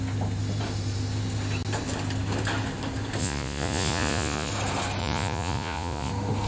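Scrap metal clanking and scraping as an excavator's lift magnet pulls a load out of a trailer, over a steady engine drone.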